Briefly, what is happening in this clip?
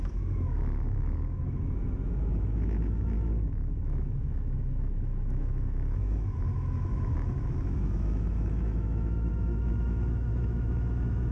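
2008 Kawasaki Z750's inline-four engine heard from an onboard camera while riding.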